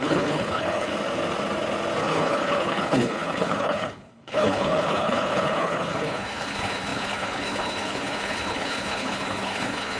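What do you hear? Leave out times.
Personal cup blender running, its cup pressed down onto the motor base, blending chunks of jackfruit and raisins in milk.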